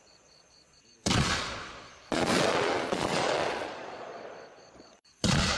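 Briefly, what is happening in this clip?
Consumer reloadable ball shells, double-break type, fired one after another from a mortar tube.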